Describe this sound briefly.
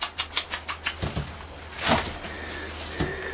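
Guinea pigs moving about on newspaper and hay in a wooden hutch.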